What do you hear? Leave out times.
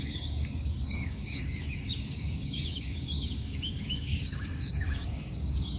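Outdoor ambience: small birds chirping on and off over a steady, high insect drone.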